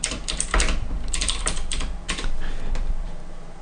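Typing on a computer keyboard: a quick run of separate keystroke clicks that thins out near the end.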